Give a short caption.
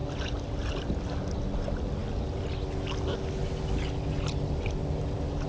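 Steady low hum from the fishing boat, with faint scattered ticks and small water sounds while a hooked musky is played beside the boat on a baitcasting rod.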